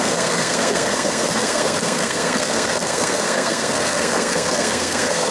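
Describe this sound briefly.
Water splashing and trickling steadily down the stacked basins of a multi-level polyresin tree-trunk outdoor fountain.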